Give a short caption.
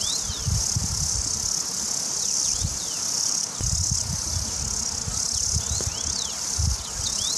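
Grasshoppers stridulating in a mountain meadow: a steady, high-pitched, pulsing chirr. Bouts of low rumbling come and go underneath.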